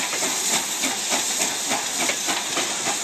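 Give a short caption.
Soviet Su-class steam locomotive hauling passenger coaches past at speed, with a fast, even chuff of exhaust over steam hiss and running noise.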